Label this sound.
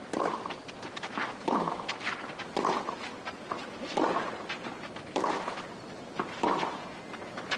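tennis rally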